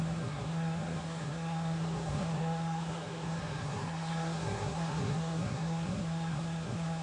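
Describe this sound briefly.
Passenger speedboat's engines running steadily under way, heard from inside the enclosed cabin as a constant low drone.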